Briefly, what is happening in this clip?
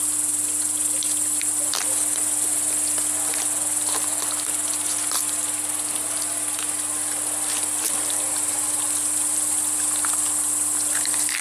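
A steady high-pitched insect chorus, with scattered short clicks, taps and scrapes of a knife on a wooden board as crucian carp are scaled and gutted.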